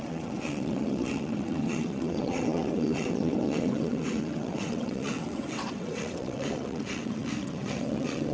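16mm-scale garden railway locomotive running with its train, a regular ticking beat of about three to four a second that quickens slightly, over a steady low rumble.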